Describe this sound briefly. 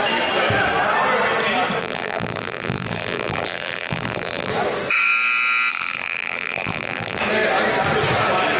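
Indistinct talking of players and officials in a gymnasium, with a basketball bouncing on the hardwood floor again and again, the sounds echoing in the hall.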